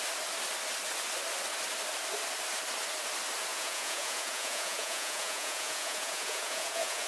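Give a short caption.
Steady wash of water noise from swimmers splashing in a pool, with a faint steady mid-pitched hum underneath.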